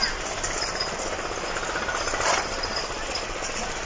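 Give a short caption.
Street ambience in a small cobbled town square.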